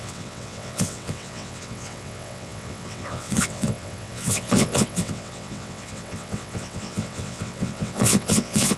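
Rubber eraser rubbing pencil lines off paper in short scratchy runs of strokes, the loudest around the middle and a quick run of strokes near the end, with the paper rustling under the hand.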